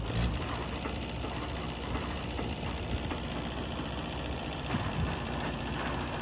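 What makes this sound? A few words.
tractor engine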